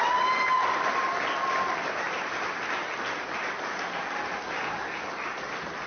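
Crowd of guests applauding and cheering, with a held whoop that ends about two seconds in; the applause slowly dies down.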